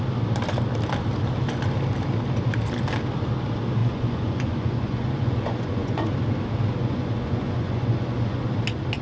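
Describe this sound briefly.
Steady low hum of a running air conditioner and generator. A few sharp clicks and knocks of small things being handled and set down on a counter.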